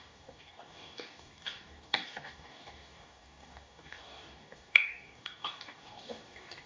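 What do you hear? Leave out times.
Small wooden spoons scraping and knocking against plates as rice and stew are scooped up, in irregular clicks and scrapes.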